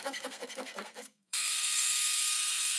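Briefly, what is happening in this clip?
Hand dovetail saw cutting through a hardwood block against a saw guide: a rasping run of quick strokes in several stretches with short breaks between them, the last stretch louder and more even.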